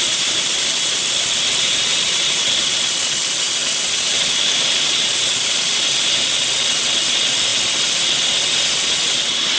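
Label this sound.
bandsaw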